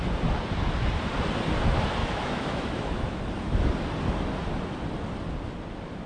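Sea waves washing onto a rocky shore, one surge swelling about one and a half to two and a half seconds in and easing off, with wind rumbling on the microphone.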